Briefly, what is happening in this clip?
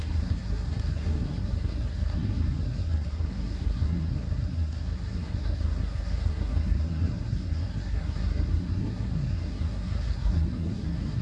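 2002 Subaru WRX's turbocharged flat-four idling, heard from inside the cabin as a steady low rumble with a constant faint hum over it.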